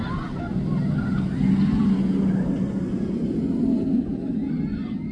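Fury 325, a Bolliger & Mabillard giga steel roller coaster, its train running along the track overhead with a loud, steady low rumble that swells about one and a half seconds in and eases a little near the end.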